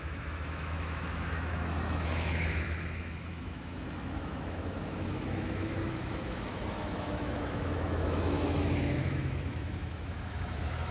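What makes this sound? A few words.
tractor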